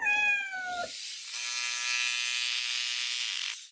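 A cat meows once, a single call falling in pitch over about a second. It is followed by a steady electric buzz lasting about two seconds that cuts off suddenly near the end.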